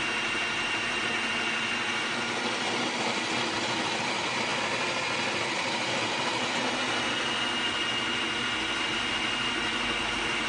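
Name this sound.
citrus juicer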